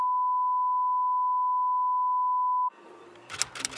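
Steady television test-tone beep, the one that goes with colour bars, held for about three seconds and then cut off suddenly. About half a second later comes a quick run of typewriter key clicks.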